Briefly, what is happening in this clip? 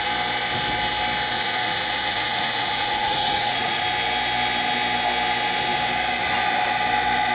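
Surface grinder running with a steady whine, its wheel grinding the land of an end mill held in a grinding fixture.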